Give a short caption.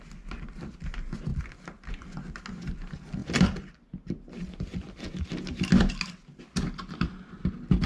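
Irregular small clicks, scrapes and plastic crinkling as a small screwdriver works the mounting screws of an old plastic wall thermostat and its base is handled and pulled from the wall.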